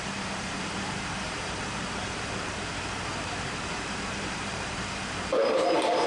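Steady motor-vehicle noise with a constant low hum, cut off suddenly near the end as voices begin.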